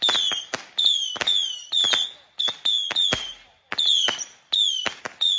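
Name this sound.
fireworks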